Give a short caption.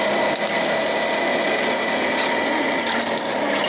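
Radio-controlled Komatsu D65PX model bulldozer driving on its tracks: a steady mechanical whir of the drive and running gear.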